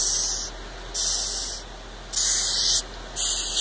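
A flat-horned hissing cockroach hissing four times, each a short, high, airy hiss under a second long with pauses between. It is the disturbance hiss of an agitated roach reacting to being picked up and handled.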